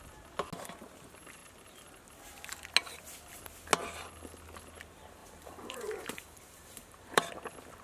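A few sharp clinks of a metal ladle against a metal pot and a ceramic bowl while braised fish is served out. A chicken clucks briefly in the background about five and a half seconds in.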